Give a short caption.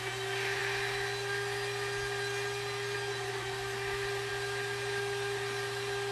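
NutriBullet blender motor running steadily at one pitch, blending chunks of watermelon with the rind on and unpeeled ginger into juice.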